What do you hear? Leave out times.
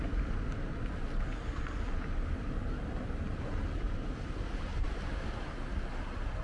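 Wind buffeting the microphone outdoors: a steady, uneven low rumble with a faint hiss over it.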